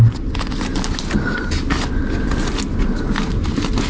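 Vinyl LPs in plastic sleeves rustling and crinkling as a hand flips through them in a crate, with a few light clicks.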